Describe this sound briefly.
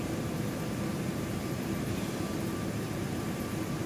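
Cabin noise inside a Boeing 777-300ER on approach with flaps extended: a steady rush of engine and airflow noise from its GE90 engines, with a faint steady whine running through it.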